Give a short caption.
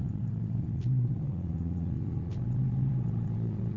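Toyota Tundra V8 with a true-dual Flowmaster Super 10 exhaust under acceleration, heard from inside the cab as a deep, loud drone.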